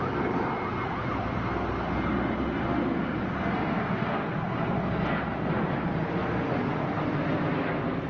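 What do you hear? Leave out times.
Emergency vehicle siren on wail.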